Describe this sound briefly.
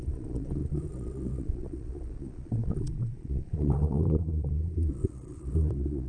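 Scuba diver breathing through a regulator, recorded underwater. Each breath brings a faint hiss as air is drawn in.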